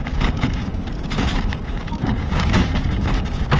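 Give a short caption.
Wind rumbling on a camera microphone while cycling, with frequent rattles and knocks from the bicycle going over the path.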